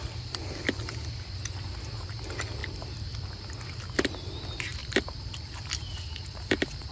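Steady high drone of insects over a low rumble, broken by a handful of short sharp clicks and rustles as macaques feed on mango pulp held out by hand over dry leaf litter.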